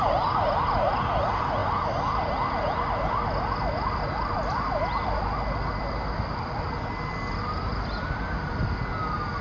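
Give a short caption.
Fire truck sirens.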